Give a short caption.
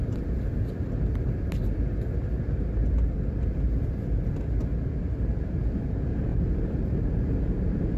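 Steady low rumble of a car driving slowly, engine and tyre noise, with a few faint ticks scattered through it.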